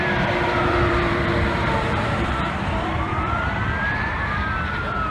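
An emergency vehicle siren wailing, its pitch slowly rising and falling, over a steady low rumble.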